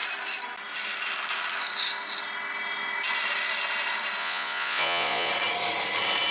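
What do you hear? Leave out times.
Narrow-blade power saw running and cutting curved pieces out of red hardwood, a steady hissing rasp of the blade through the wood.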